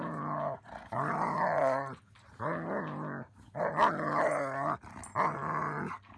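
German Shepherd growling: five long, drawn-out growls of about a second each, with short pauses between them.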